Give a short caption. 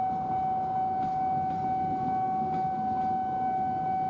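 Train of stainless-steel passenger carriages rolling past on the rails with a continuous low rumble, and a steady high-pitched tone sounding over it the whole time.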